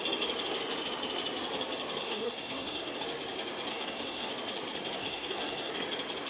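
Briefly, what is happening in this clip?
LBSC 2.5-inch gauge Ayesha live-steam locomotive running along a miniature railway track: a steady hiss of steam over the rattle of the wheels on the rails.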